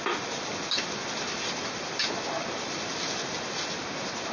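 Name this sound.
jar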